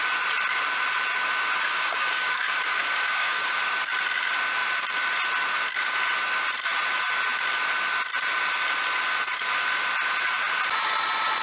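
Irregular light clicks and taps from small parts and hand tools being handled on a workbench, about a dozen, most of them in the middle, over a steady faint high hiss.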